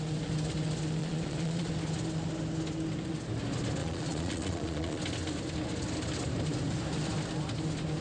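Bus engine droning steadily, heard from inside the passenger cabin, with a low hum under the noise of the bus and scattered light rattles.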